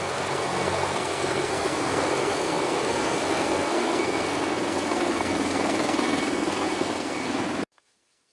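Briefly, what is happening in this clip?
A CH-53E Super Stallion heavy-lift helicopter runs on the ground with its turbines and rotor turning, a loud steady rush of rotor and engine noise.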